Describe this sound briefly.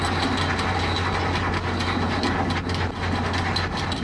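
A passenger ferry's engines and machinery running with a steady low hum while the ship manoeuvres to berth.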